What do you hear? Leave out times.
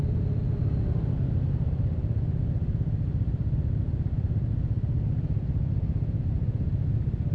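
Bored-up Yamaha Mio scooter on the move: a steady low rumble of engine and road noise.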